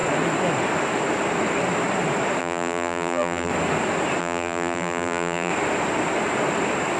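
River rapids rushing steadily over rocks.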